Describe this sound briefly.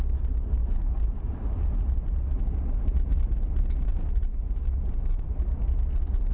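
Isuzu VehiCross V6 off-roader driving slowly along a rough dirt track, heard from inside the cab: a steady low rumble of engine and tyres on the dirt, with no distinct events.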